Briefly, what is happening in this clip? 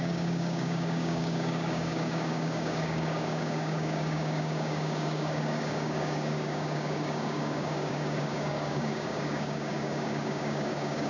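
Jet airliner engines heard from inside the cabin during landing: a steady drone with a strong hum.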